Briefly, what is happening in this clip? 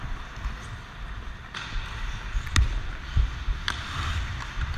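Hockey skates scraping and gliding on ice, with a low rumble.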